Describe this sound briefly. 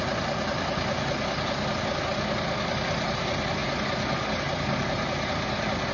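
Diesel engine of a Hammar side-loader truck running steadily at idle while the container is set down.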